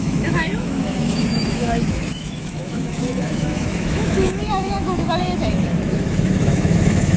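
Street traffic: a motor vehicle engine, such as a passing or idling motorcycle, runs steadily under scattered voices of people talking nearby.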